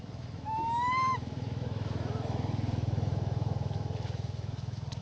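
A macaque gives one short, clear, high-pitched coo call, rising slightly, about half a second in. A low engine hum runs underneath, swelling in the middle and easing off.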